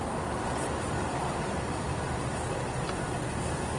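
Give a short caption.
Steady outdoor traffic and engine rumble.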